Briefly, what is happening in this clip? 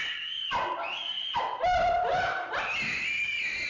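A woman screaming: about five long, high-pitched cries in a row, each held and sliding in pitch.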